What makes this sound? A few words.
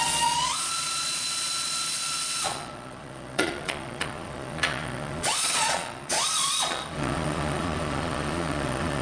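power ratchet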